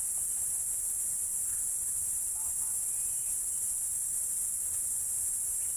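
Insects in the riverside forest keeping up a steady, high-pitched chorus.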